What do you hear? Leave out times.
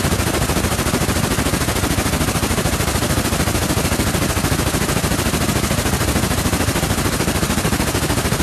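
High-speed rapier loom with a jacquard head weaving at full speed: a loud, continuous, rapid mechanical clatter of the beating and rapier strokes.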